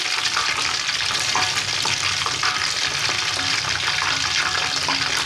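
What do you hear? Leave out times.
Shrimp peyek batter deep-frying in hot oil in a wok: a steady, loud sizzle, with light taps and scrapes of a metal spatula as the pieces are turned.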